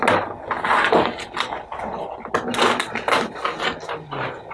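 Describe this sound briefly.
Classroom noise: a steady run of short clicks and knocks over room hiss.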